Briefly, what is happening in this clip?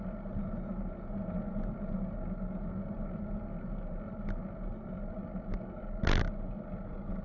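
Steady wind and road rumble on a bicycle-mounted camera riding along a road beside car traffic. A few sharp clicks and knocks stand out.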